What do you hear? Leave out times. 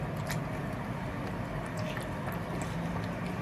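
Cat eating dry kibble from a plastic bowl.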